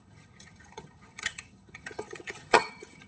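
Scattered clicks and knocks as the fuel filter assembly is worked back down into a tight engine bay, with the loudest knock a little under two and a half seconds in, followed by a brief ring. The part is not going in easily.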